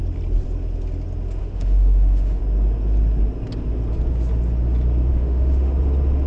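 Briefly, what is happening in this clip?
The 2.5 turbo diesel engine of a 1997 Jeep Cherokee XJ, heard from inside the cab as it is driven off-road through mud.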